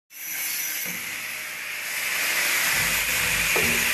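Angle grinder with a cutting disc cutting through the steel top of a hot-water tank: a steady hissing grind that starts abruptly just after the beginning.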